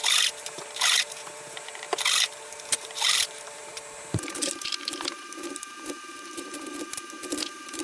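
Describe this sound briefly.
Chisel paring thin wooden kumiko pieces to length in a trimming jig.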